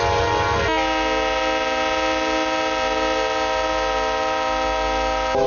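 Diesel locomotive air horns sounding. A short horn chord gives way abruptly about half a second in to a different multi-note horn chord, which holds steady for over four seconds. Near the end it switches suddenly to another horn.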